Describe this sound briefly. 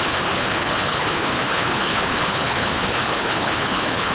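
ABLE pressure-fed liquid-oxygen and Jet A-1 rocket engine firing at full flow.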